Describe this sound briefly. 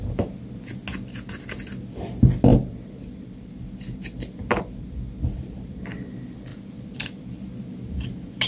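Small plastic clicks and taps from a Mazda key fob being handled as a new battery is fitted and the casing pressed back together.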